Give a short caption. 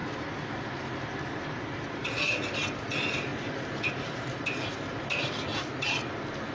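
Instant noodles frying in oil in a wok, a steady sizzle.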